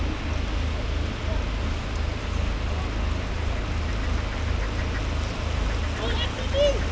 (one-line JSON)
{"title": "Henrietta St, Whitby, UK - under the east cliff ... incoming tide ...", "date": "2019-05-17 10:30:00", "description": "under the east cliff ... incoming tide ... lavalier mics clipped to bag ... bird calls from ... fulmar ... herring gull ... lesser-blacked back gull ... rock pipit ... sandwich tern ... coast guard helicopter whirrs by ... a school party wander across the beach ...", "latitude": "54.49", "longitude": "-0.61", "altitude": "21", "timezone": "Europe/London"}